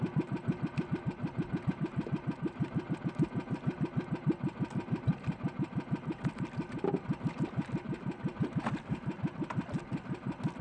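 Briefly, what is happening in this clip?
Engine of a small outrigger boat running steadily.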